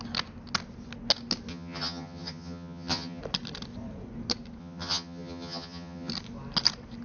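Clay poker chips clicking against each other as a player handles his chip stacks: irregular sharp clicks, several a second.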